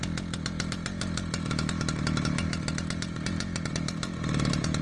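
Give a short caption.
Vintage Husqvarna 285 CD two-stroke chainsaw idling with a regular firing beat.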